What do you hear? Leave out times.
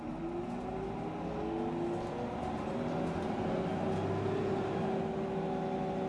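Irisbus Citelis 18 articulated bus heard from inside the cabin as it accelerates: the Iveco Cursor 8 diesel and Voith automatic gearbox hum and whine, climbing in pitch, dipping briefly a couple of times and climbing again.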